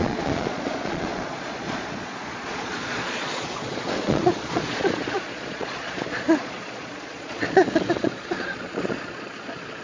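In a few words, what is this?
water splashing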